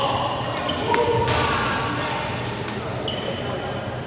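Badminton play in a large echoing sports hall: short high-pitched squeaks of court shoes on the wooden floor, with shuttlecock hits and indistinct voices in the background.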